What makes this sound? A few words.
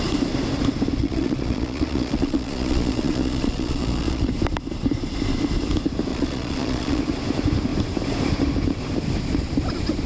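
luge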